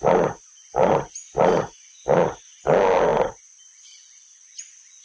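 A bear growling in five short bursts over about three and a half seconds, the last one longer.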